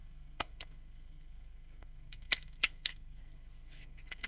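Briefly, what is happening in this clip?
Arsenal multi-function scissors cutting through different materials.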